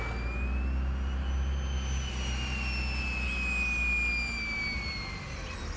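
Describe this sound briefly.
Cummins 5.9-litre inline-six turbodiesel: a few sharp clicks.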